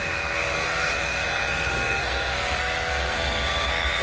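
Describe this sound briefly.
Electric gear motors of a Huina radio-controlled toy excavator in CAT 322D livery, buzzing and whining steadily as the upper body swings and the boom and arm move; the pitch wavers slowly as the load changes.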